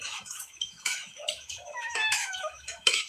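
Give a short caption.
Small clicks and smacks of a meal being eaten by hand off plates.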